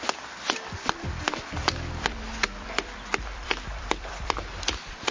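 Batoning: a wooden baton striking the back of a blade to split a log, a steady run of sharp knocks about two and a half a second that stops near the end.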